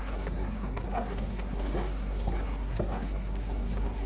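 Wooden spatula stirring thick bean and yam porridge in a pot: soft, wet sloshing of the beans and sauce with a few faint taps.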